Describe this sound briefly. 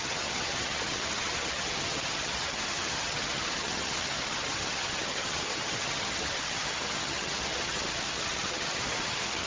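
Radio receiver static from an SDR tuned to the Athenoxat-1 satellite's 437 MHz downlink.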